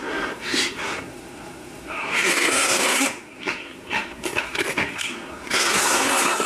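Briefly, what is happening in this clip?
A person slurping thick wheat noodles and soup in several long, loud sucks.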